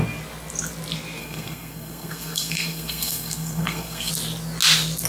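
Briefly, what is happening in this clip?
Hands massaging skin slick with blended fruit pulp.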